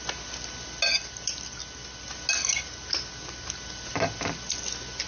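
A metal spoon clinking and scraping against a ceramic plate several times as food is scooped up, with a few softer eating sounds from the mouth about four seconds in.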